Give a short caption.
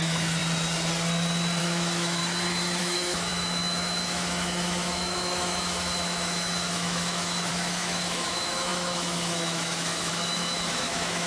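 Electric random orbital sander running steadily as it sands an epoxy-coated fiberglass roof, a constant hum with a high whine whose pitch shifts slightly a few times as the pressure on the pad changes.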